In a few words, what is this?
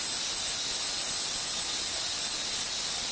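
angle grinder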